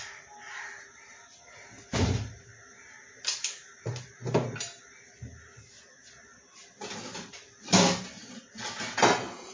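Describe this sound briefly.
Irregular knocks and thuds of kitchen work: a knife cutting through pumpkin and pieces set down on the counter, about eight separate strikes.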